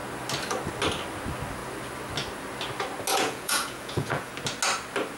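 A steel wrench clinking on the rusted upper shock-mount nut: a string of irregular sharp metal clicks, sparse at first and busier in the second half.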